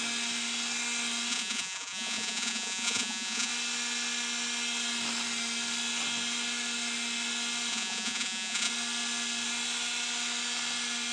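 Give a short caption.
Electric hand mixer running at high speed as its twin beaters whip a thick whipped-coffee paste, a steady motor whine.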